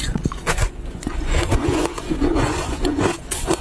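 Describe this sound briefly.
A block of ice coated with buckwheat powder being bitten and chewed close to a clip-on microphone: a dense, irregular run of crunching, crackling bites.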